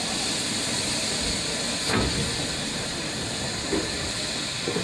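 Steam locomotive hissing steadily as it releases steam, with a single sharp knock about two seconds in.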